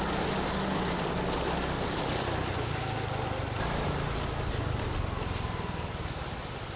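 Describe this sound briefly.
Motorcycle engine running steadily while riding along a road.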